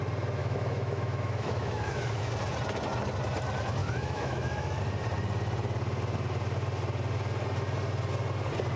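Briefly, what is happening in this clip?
Small vehicle engine running steadily.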